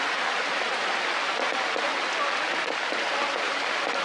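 Rain falling: a steady hiss with scattered sharp drop hits close by.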